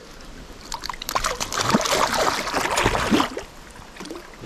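A small hooked fish splashing at the water's surface beside the boat as it is unhooked, a run of splashes from about a second in until about three and a half seconds.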